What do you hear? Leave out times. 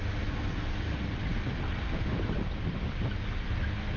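Off-road 4x4's engine running steadily as the vehicle drives along a snowy, rutted track, with wind noise on the microphone.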